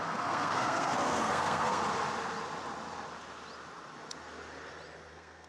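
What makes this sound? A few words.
car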